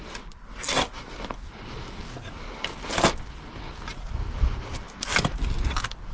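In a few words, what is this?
spade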